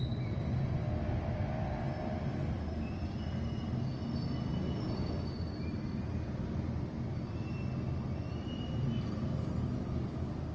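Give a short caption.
Steady low rumble of distant city traffic, with brief faint high-pitched squeals scattered through it.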